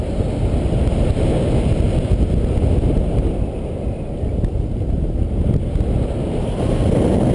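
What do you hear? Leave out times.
Airflow buffeting the microphone of a camera on a paraglider in flight.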